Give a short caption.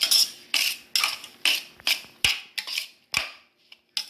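Steel spoon clinking and scraping against a stainless steel bowl while stirring crumbly ragi vermicelli puttu with sugar.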